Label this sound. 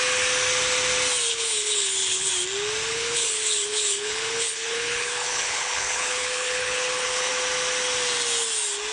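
angle grinder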